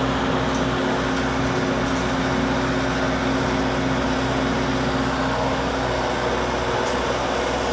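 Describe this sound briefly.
Closed-cell spray foam insulation being sprayed with a PMC AP-2 spray gun, fed by a PMC PH-2 proportioner rig: a loud, steady hiss over a machine hum.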